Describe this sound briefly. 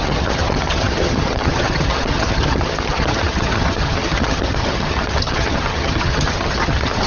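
Heavy rain falling steadily, a dense hiss full of sharp close drop and drip hits.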